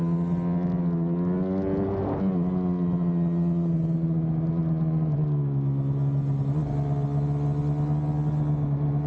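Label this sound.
motorcycle engine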